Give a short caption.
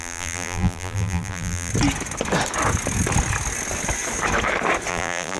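Mountain bike rattling and knocking over a rocky trail.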